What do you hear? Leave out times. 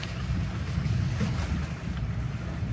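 Wind buffeting the microphone and water rushing past the hull of a sailing boat underway.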